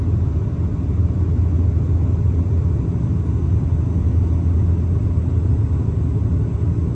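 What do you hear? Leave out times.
Cabin noise beside the propeller of a Bombardier Dash 8 Q400: the PW150A turboprop and its six-blade propeller drone steadily with a deep hum and rushing air, loud and unchanging, while the aircraft is on its low approach.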